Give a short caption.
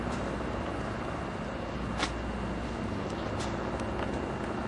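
Helicopter flying overhead, a steady low drone with a few faint clicks.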